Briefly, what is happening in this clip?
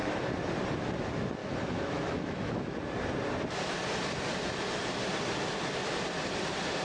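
A-10 Thunderbolt II jets taxiing, their twin General Electric TF34 turbofan engines running with a steady rush and a thin high whine.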